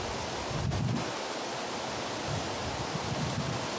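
Steady rustling hiss of wind through woods, with a few soft low bumps, the strongest about a second in.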